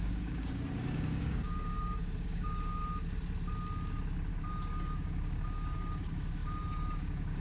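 Truck's reversing alarm beeping once a second, seven even beeps starting about one and a half seconds in, over the steady rumble of its running engine.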